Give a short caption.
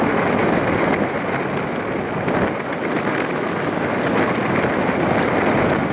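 Wind rushing steadily over the microphone.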